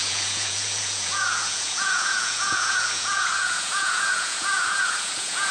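A bird calling in a steady series of about eight short, evenly repeated calls, starting about a second in and coming a little under a second apart.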